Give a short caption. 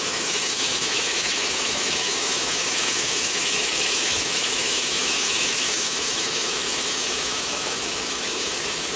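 A thickening sauce sizzling and bubbling in a hot skillet while liquid is ladled in and a silicone whisk stirs it.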